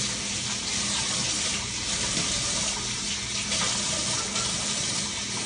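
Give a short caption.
Kitchen tap running steadily into a stainless steel sink while raw chicken livers are rinsed under the stream by hand.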